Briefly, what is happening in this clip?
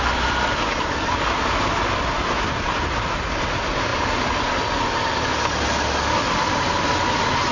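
Honda CB1300 Super Bol d'Or's inline-four engine running at low city speed, its note rising and falling gently as the bike speeds up and slows, under steady wind and road noise.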